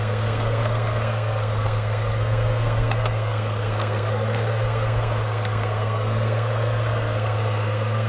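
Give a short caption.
Steady low hum of a small fan motor, unchanging throughout, with a few faint crackles and ticks of handling over it.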